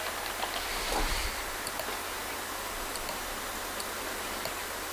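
Scattered faint clicks of a computer mouse and keyboard over a steady background hiss.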